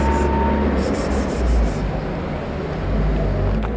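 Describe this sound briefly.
Steady low background rumble.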